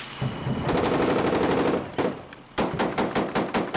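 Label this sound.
gunfire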